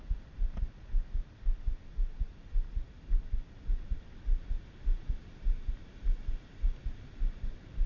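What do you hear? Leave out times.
Lure being retrieved on a Shimano Scorpion BFS baitcasting reel.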